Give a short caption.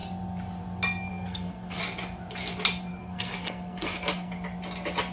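Scattered metallic clinks and knocks of hand tools working on an engine, over a steady hum.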